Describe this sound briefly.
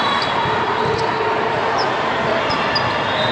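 Indoor volleyball match in a gymnasium: repeated sharp knocks of the ball being hit and bouncing, short squeaks and a steady chatter of voices echoing in the large hall.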